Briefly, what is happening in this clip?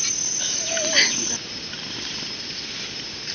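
Forest ambience.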